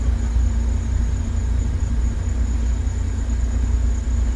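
Replica Sopwith Pup biplane's engine idling steadily on the ground, an even low rumble.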